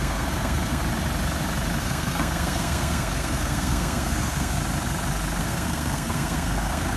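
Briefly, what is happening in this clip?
Steady machinery: a diesel tractor engine idling while a grain dryer's auger spout pours paddy rice into a trailer, with a few faint clicks.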